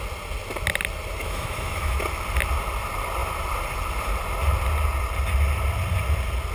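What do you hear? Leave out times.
Longboard wheels rolling on asphalt: a steady low rumble mixed with wind noise on the microphone.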